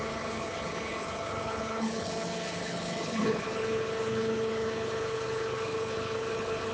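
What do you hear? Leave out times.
Hydraulic sawdust and wood-shaving bagging baler running: its motor and hydraulic pump give a steady hum with a whine, the pitch shifting a little a few times as the press works.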